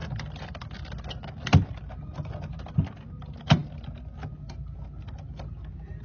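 Sizzix Big Shot die-cutting machine being hand-cranked, the cutting plates and die with paper passing through its rollers to cut out a paper flower: a run of small clicks with two loud knocks about two seconds apart.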